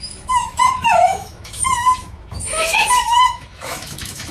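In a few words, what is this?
dog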